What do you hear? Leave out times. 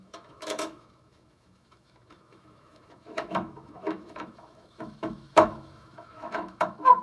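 Makita 18V cordless drill-driver running screws in to refit the pressure switch.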